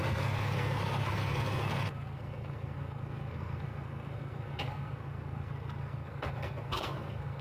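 Steady low hum with outdoor background noise, which drops to a quieter hum about two seconds in. Near the end come a few sharp clacks of a stunt scooter's deck and wheels hitting concrete.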